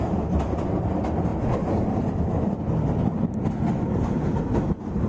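London Underground train running, heard from inside a crowded carriage: a loud steady rumble of the wheels on the track, with scattered clicks over it.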